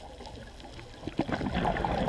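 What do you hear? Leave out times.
Scuba diver breathing through a regulator.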